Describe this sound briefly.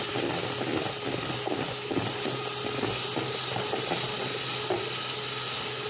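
Electric hand mixer running steadily, its twin wire beaters whipping heavy cream in a bowl, with a constant motor hum and high whine.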